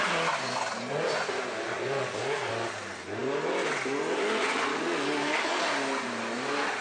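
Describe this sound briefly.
Off-road competition car's engine revving up and down repeatedly.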